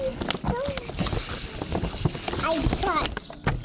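Tissue paper rustling and crinkling in irregular bursts as a gift is pulled from a gift bag and its box is opened. A child's brief exclamation comes near the start, with a few short voice sounds later on.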